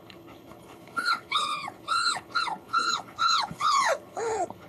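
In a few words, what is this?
puppy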